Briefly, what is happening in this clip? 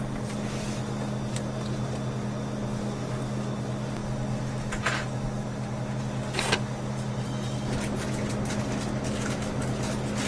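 Steady electric motor hum in a kitchen.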